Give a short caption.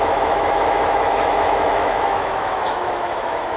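Freight train in motion, with the locomotive and gondola cars running steadily and a mid-pitched tone running through the noise.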